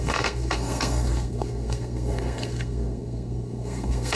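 Hockey trading cards being handled and slid against one another in gloved hands: a few soft scrapes and light taps, with a sharper tick near the end, over a low steady hum.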